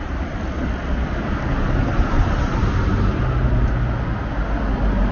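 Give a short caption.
City street traffic.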